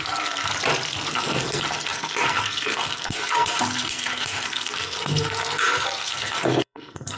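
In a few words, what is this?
frying garlic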